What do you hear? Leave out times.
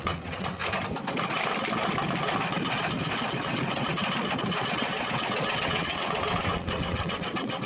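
Crawler excavator's diesel engine running loud and close while its bucket works stony dirt, with many short knocks and scrapes.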